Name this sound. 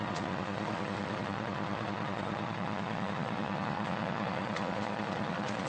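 fire truck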